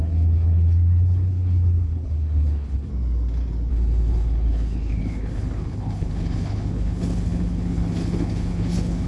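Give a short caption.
A 2007 Orion VII 30-foot transit bus's engine running under way, with a steady low rumble.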